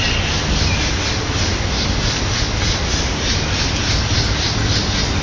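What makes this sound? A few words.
insect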